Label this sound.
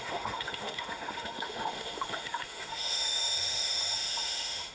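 scuba regulator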